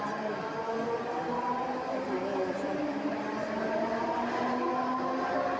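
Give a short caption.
Electric suburban local train pulling out of the platform: its traction motors whine in several tones that climb steadily in pitch as it gathers speed, over the rumble and clatter of the wheels.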